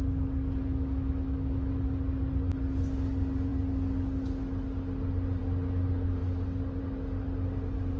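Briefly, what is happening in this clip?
Seawater rushing and breaking around a tanker's bow as the ship makes way, a loud steady rush.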